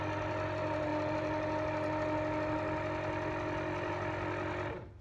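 Electric citrus juicer running, its motor giving a steady hum as an orange half is pressed onto the spinning reamer; the motor cuts off suddenly near the end.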